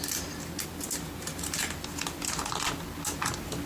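Irregular light clicks and crinkles of a plastic-wrapped laptop being handled in its cardboard box.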